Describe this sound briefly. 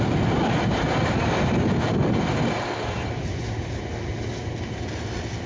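Steady rumble and hiss of a fire engine running at the pump while hose lines flow water.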